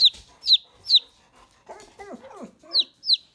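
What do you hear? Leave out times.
A chicken chick peeping.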